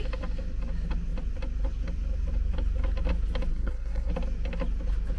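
Steady low mechanical rumble, with a faint steady hum above it, and many small clicks and knocks scattered through it.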